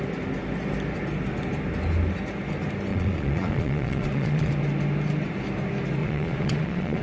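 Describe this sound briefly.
Barber scissors cutting short hair over a comb, with the comb working through the hair, against a steady low background hum.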